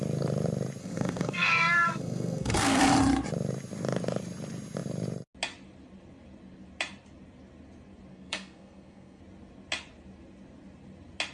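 A loud opening stretch with a wavering cry about one and a half seconds in and a loud burst about two and a half seconds in, then it cuts off suddenly. After that a mechanical pendulum metronome ticks slowly, single sharp ticks about a second and a half apart, with a quick run of clicks near the end.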